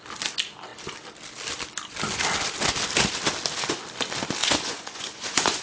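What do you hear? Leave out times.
Thin clear plastic disposable gloves and their plastic wrapper crinkling and rustling as they are taken out and pulled onto the hands.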